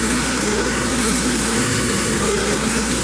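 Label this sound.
pressure washer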